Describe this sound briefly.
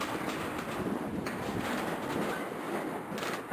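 Burning roof timbers and debris of a mudbrick house crackling: a dense hiss with sharp pops scattered through it.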